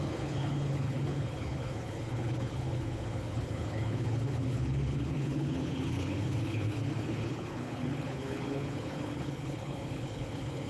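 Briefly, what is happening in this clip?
Steady low rumble of a gas-fired bread oven running, with a few light clicks and taps as flatbreads are handled on its deck.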